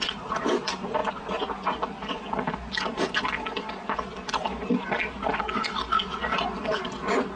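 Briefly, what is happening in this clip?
A person biting and chewing soft steamed baozi dipped in chili sauce: many small, irregular mouth clicks and smacks.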